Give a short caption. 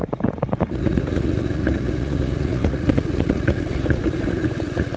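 Small motor scooter engine running steadily, with many knocks and rubbing noises close to the microphone.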